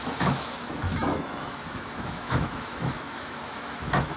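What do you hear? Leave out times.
Light knocks and clicks of metal parts and hand tools being handled during clutch reassembly, irregularly spaced with short pauses between them.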